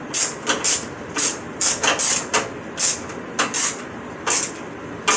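Steel screws being tightened into the plastic frame of a 120 mm PC case fan: a run of short, sharp scraping sounds, about two a second, unevenly spaced.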